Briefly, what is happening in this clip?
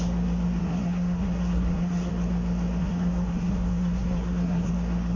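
A steady machine hum at one unchanging pitch over a low rumble, with a few faint clicks.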